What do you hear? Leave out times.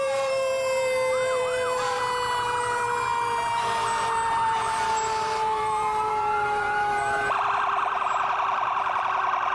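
Fire truck sirens from passing apparatus.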